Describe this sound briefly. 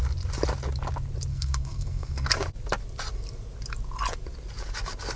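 Close-miked chewing and biting of macaroni and cheese and a biscuit, with many small wet mouth clicks, over a steady low rumble.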